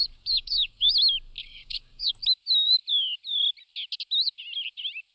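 Crested lark singing: a fast, varied run of clear whistled notes and warbles that stops shortly before the end.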